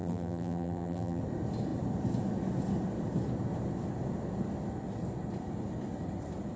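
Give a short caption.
GE U20C (Pakistan Railways GEU-20 class) diesel-electric locomotive running as it rolls slowly past, a steady low engine rumble.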